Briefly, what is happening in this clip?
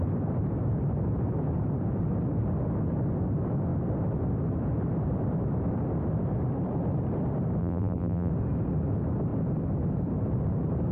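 Wind rushing over the microphone of a motorcycle riding at steady speed, a constant noise with the bike's engine and tyre noise mixed in beneath it.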